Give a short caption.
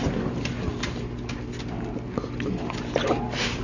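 Small dogs moving about and begging for food on a tiled floor: scattered light clicks and taps throughout.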